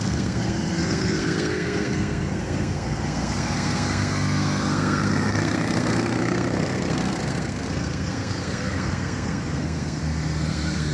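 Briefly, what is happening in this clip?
Motorcycles riding past one after another at low speed, their engines running steadily and loud.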